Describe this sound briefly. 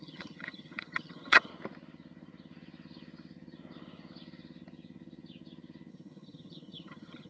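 Crinkling and tearing of a cigarette pack's paper inner liner as it is pulled out by hand.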